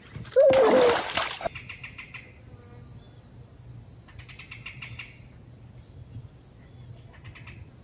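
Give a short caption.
Outdoor riverbank ambience: a steady, high insect drone, with bird chirps on and off.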